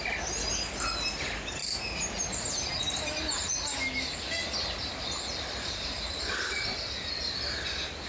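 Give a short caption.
Tui singing in the tree canopy: a busy run of short, varied high chirps, clicks and whistles.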